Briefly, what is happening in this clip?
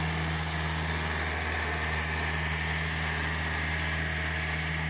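Yanmar EF454T tractor's diesel engine running steadily as the tractor pulls a disc ridging plough through soil, growing louder as it draws near.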